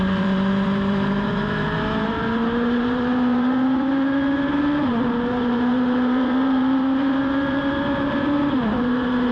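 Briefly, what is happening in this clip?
Racing motorcycle engine at sustained high revs on track, heard from onboard: its note rises and falls smoothly as the bike goes through corners and straights.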